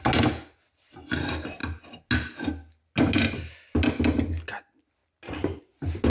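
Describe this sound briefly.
A metal spoon scraping and knocking in a frying pan of peas, in a run of short clatters with pauses between, and a glass lid set on the pan.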